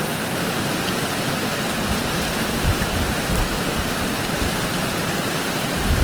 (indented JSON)
{
  "title": "Refuge de Vens, France - Waterfall and trough next to Refuge de Vens (WLD 2014)",
  "date": "2014-07-18 19:45:00",
  "description": "Water trickling into a trough and the white noise of the waterfall next to it.\nRecorded on World Listening Day 2014\nZoom H1",
  "latitude": "44.32",
  "longitude": "6.94",
  "altitude": "2361",
  "timezone": "Europe/Paris"
}